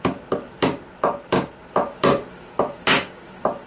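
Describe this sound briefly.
A small metal hammer tapping a glued wooden plug into a hole in the corner of a sassafras box.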